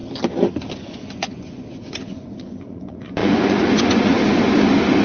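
Seatbelt clicks and rustling inside a car, then about three and a half seconds in a sudden loud, steady rush of noise as the car starts up.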